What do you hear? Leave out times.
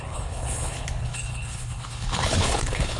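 Footsteps pushing through tall dry grass, the stems rustling and brushing, with scattered snaps.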